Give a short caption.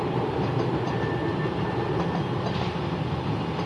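Double-deck suburban electric train running past on the tracks: a steady rumble with scattered clicks from the wheels over the rail joints.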